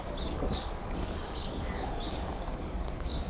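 Close-miked chewing and lip-smacking on a mouthful of rice and chicken curry eaten by hand, a quick run of short wet clicks.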